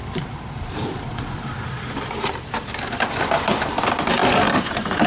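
Clear plastic packaging being handled and turned over: crinkling and clicking, quiet at first and busier from about halfway in.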